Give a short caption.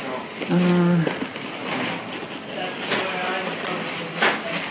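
Bubble wrap and plastic packaging crinkling and rustling as it is handled and pulled from a cardboard box.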